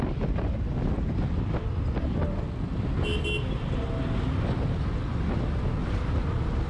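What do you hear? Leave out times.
Wind buffeting the microphone over the steady running of a Royal Enfield Thunderbird 350's single-cylinder engine at highway cruising speed.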